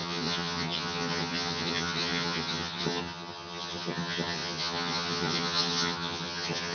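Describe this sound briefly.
Tap water running steadily into a utility sink, splashing over a bear skull as it is rinsed and rubbed clean by hand.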